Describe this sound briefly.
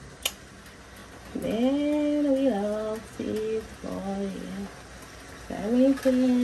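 Wooden spatula stirring meat and vegetables in a nonstick pot: scattered clicks and scrapes.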